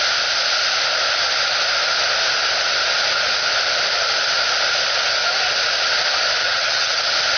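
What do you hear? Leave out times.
Murchison Falls, the Nile River's whitewater pouring over the rocks in a loud, steady rush of water, more hiss than low rumble.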